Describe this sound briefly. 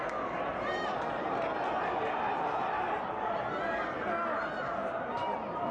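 Many indistinct voices shouting and calling over one another in an indoor football hall, steady throughout, with a few short sharp knocks.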